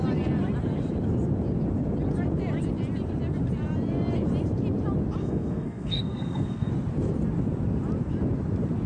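Wind rumbling on the microphone, with distant shouting voices from players and spectators on the field.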